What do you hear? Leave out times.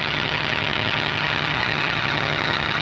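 A New Holland 480 tractor's diesel engine runs steadily under load, powering a wheat thresher through its PTO shaft, mixed with the thresher's own running noise.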